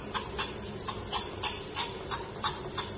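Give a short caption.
Metal spoon scraping and tapping against a kadai while stirring thick khoa (milk cooked down for peda) nearly at the finished stage: irregular clicks and scrapes.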